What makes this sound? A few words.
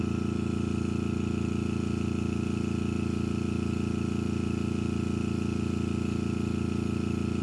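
air compressor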